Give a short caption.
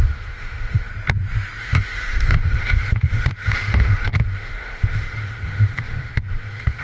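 Ice hockey play heard from a helmet-mounted camera: a constant low rumble of wind and motion on the microphone as the player skates, skate blades scraping the ice, and many sharp clacks of hockey sticks hitting the puck and the ice.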